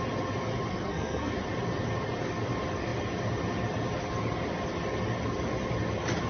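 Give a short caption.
Hydraulic power unit of a metal-swarf briquetting press running with a steady hum and whine.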